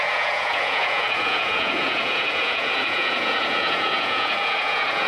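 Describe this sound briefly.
O gauge three-rail model freight train rolling along its track, the metal wheels and cars clattering and rattling on the rails.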